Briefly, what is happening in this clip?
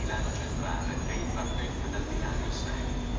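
FS E656 'Caimano' electric locomotive starting to pull away with its train: a steady, loud low rumble of the locomotive under way.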